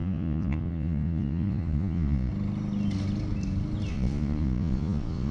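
Boat motor running at a steady, even hum, with a few light clicks over it.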